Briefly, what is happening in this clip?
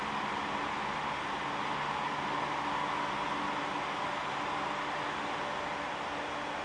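JR East E231-series electric train running at a steady speed: wheels rumbling on the rails, with a few steady hum tones under the noise.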